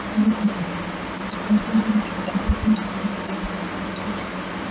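Computer mouse buttons clicking, with a keyboard key pressed among them: about six short, sharp clicks at uneven intervals.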